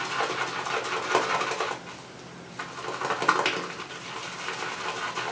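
Badger shaving brush whisking soap into a lather in a mug: a faint, rapid, wet swishing and crackling in two spells, with a short pause about two seconds in.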